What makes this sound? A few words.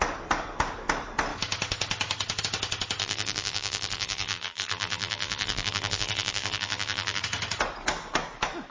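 power hammer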